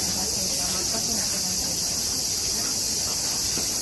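A steady, high-pitched chorus of insects buzzing, with faint voices beneath it.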